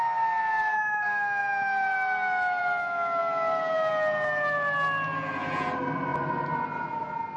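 Fire engine's siren winding down, its pitch falling slowly and steadily.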